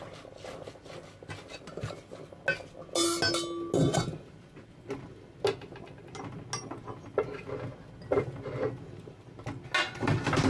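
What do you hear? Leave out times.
Kitchen handling sounds: scattered knocks, clatter and rubbing on a wooden chopping board as a knife slices a lemon.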